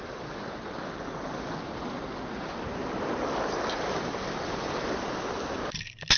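Ocean surf washing against rocky shore, a steady rushing noise with some wind. About six seconds in it cuts off abruptly, and a brief loud thump follows, then a quiet steady low hum.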